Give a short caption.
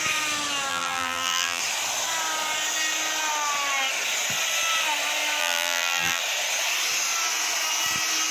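Handheld electric router cutting wood: the motor's whine keeps sagging in pitch and recovering as the bit bites into the wood, with a few sharp knocks along the way.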